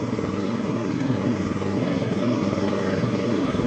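Shop air compressor running steadily and noisily, its motor and pump building up air pressure in the tank.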